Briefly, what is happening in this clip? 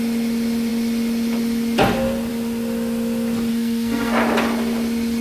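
Coil-bending machine humming steadily.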